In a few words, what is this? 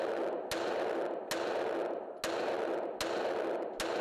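pistol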